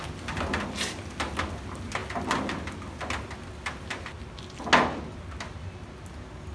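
A homemade rear wing of thin aluminum flashing on steel pieces knocking and scraping against a car's trunk lid as it is handled into place. The knocks and scrapes are short and irregular, and the loudest comes about four and a half seconds in.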